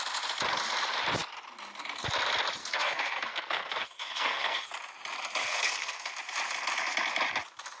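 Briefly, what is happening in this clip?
Rapid, dense crackling and popping.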